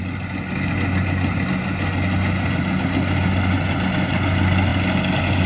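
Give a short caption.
Kubota DC-70 Plus rice combine harvester running steadily, its diesel engine giving a low, even hum.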